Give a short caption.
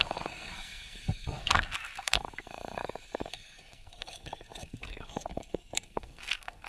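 Water gurgling and sloshing around a freediver's underwater camera.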